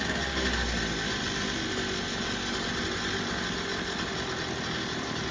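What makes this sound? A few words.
dirt bike engine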